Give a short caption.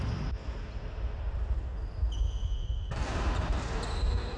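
Volleyballs being hit and bouncing on a sports hall floor: a string of irregular thuds.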